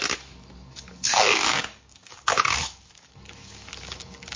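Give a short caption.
Thin dark plastic back-panel sheet for a 3D printer being handled and flexed, giving about five short crinkling, crackling noises.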